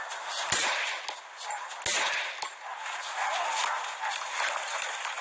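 Police officer's handgun firing: a sharp bang about half a second in and another sharp bang just over a second later, over the rubbing and rustle of a body-worn camera as the officer moves.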